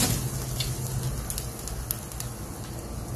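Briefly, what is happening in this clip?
Skirt steak laid straight onto hot lump charcoal, the coals crackling and hissing under it with scattered sharp pops.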